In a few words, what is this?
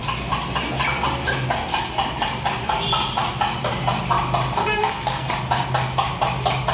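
spoon and cup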